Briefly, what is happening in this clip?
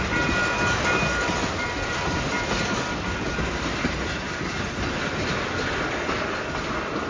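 Freight train cars rolling past through a grade crossing, with wheels clattering on the rails and a steady high ringing tone.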